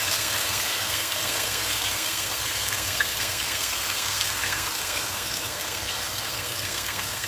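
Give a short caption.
Marinated chicken pieces sizzling steadily in hot oil in a frying pan.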